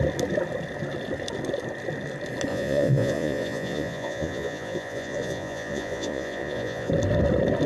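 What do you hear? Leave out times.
Underwater sound of a scuba diver breathing.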